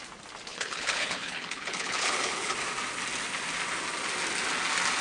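Dry kibble poured from a plastic container onto wooden deck boards: a dense, continuous clatter of small pellets that starts about half a second in and grows louder.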